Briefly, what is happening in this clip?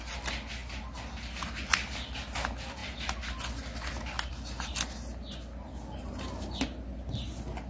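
Sheet of origami paper rustling and crinkling as it is folded and creased by hand, with scattered small taps and scrapes against a cutting mat.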